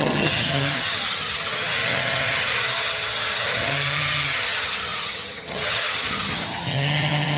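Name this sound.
pole saw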